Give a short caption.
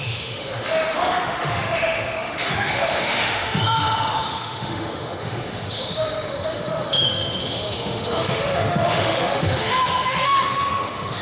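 Basketball dribbling and bouncing on a hardwood gym floor during a game, with low thuds coming again and again, mixed with indistinct voices calling across the gymnasium.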